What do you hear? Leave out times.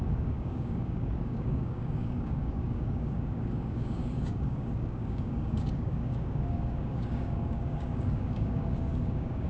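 Cabin noise inside an N700 series Shinkansen train, slowing as it nears its station stop: a steady low rumble of the running gear.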